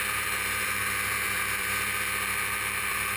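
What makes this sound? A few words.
paramotor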